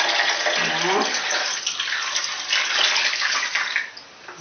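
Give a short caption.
Water poured from a glass jug into a plastic tub of water and paper pulp.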